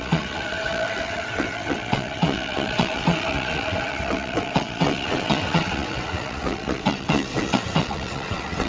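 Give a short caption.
E233 series electric commuter train pulling out and accelerating away. Its wheels clack over rail joints, the clacks coming quicker and louder as it gathers speed, over a faint rising whine from the traction motors.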